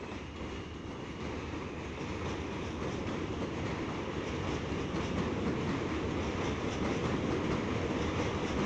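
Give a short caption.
Subway trains on an elevated steel line.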